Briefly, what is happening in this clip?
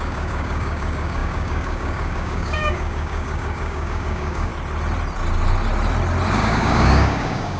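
1997 Ford F800 truck engine idling steadily, punctuated by a few short sharp sounds.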